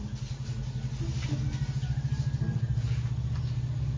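An engine idling steadily, with a fast, even pulse.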